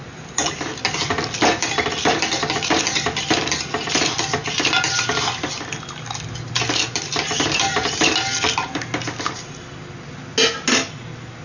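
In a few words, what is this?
spoon stirring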